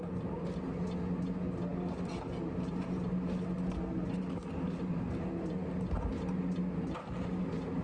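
A loud, steady mechanical hum with a rushing noise, like a motor or fan running. Over it come scattered light clicks and scrapes of a metal serving spoon scooping rice from an aluminium saucepan and knocking against foam bowls.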